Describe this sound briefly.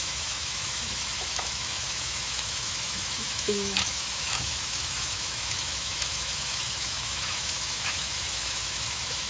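Shrimp and minced garlic sizzling in hot oil in a nonstick wok, stirred with a wooden spatula that taps and scrapes the pan.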